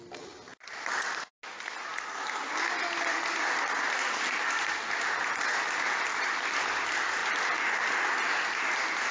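The last held note of a violin and piano fades out, then, after a brief break about a second in, an audience claps steadily.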